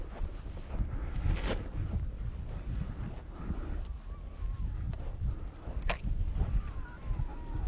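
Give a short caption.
Wind buffeting the microphone over the swish of someone walking through tall dry grass.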